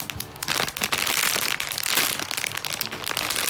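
Clear plastic packaging bag crinkling irregularly as it is handled and turned in the hands.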